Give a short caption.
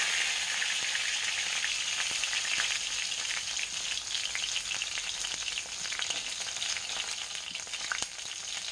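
Leaf-wrapped fish parcels frying in hot oil in an aluminium kadai: a loud, steady sizzle.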